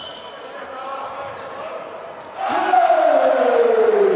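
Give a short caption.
Basketball game sound in a large echoing hall: a ball dribbling and sneakers squeaking on the hardwood court, with players' and coaches' shouts.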